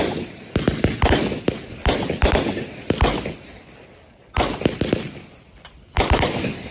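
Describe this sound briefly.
Aerial fireworks going off in quick succession: a string of sharp bangs, each with an echoing tail.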